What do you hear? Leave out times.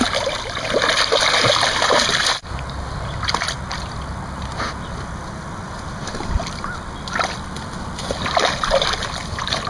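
Water splashing and sloshing in irregular short bursts.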